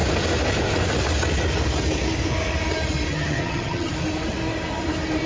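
Freight train's tank cars rolling past close by: a steady, loud rumble of steel wheels on rail. A faint steady tone comes in about halfway through.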